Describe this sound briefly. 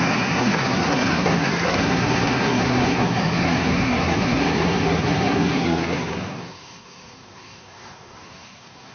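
Light aircraft's engine and propeller droning steadily, heard from inside the cabin.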